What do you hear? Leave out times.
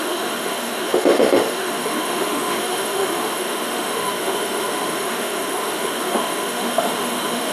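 KitchenAid Artisan stand mixer running steadily with its flat beater, mixing flour into a thick challah dough, its motor giving a continuous hum.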